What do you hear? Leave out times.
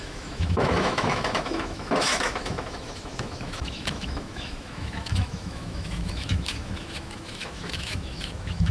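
Knife cutting through raw pumpkin on a wooden chopping board.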